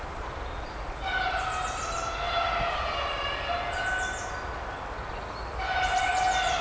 whine of a buzz saw sounding in the forest. (sony d50)
Poznań, Poland, 17 March 2016, ~12:00